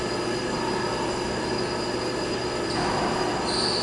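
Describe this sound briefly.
A steady mechanical drone with several constant whining tones runs throughout. Over it come a few brief knocks and short bursts of noise from racquetball play on the court.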